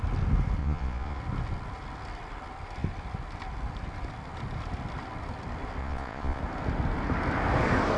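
Wind buffeting the microphone of a camera mounted on a moving road bike, over steady tyre and road noise. A rush of noise swells about seven and a half seconds in as a car passes.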